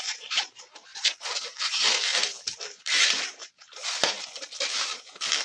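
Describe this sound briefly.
Latex 260 modelling balloon being twisted and squeezed by hand, the rubber rubbing in irregular scratchy bursts with a few sharp clicks.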